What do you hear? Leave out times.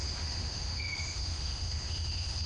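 Steady high-pitched chorus of forest insects over a constant low rumble.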